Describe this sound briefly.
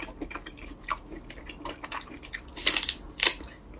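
Close-up wet chewing of a mouthful of red-braised pork belly.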